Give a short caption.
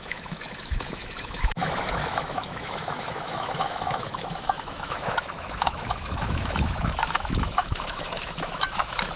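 Water running steadily from a pipe into a trough.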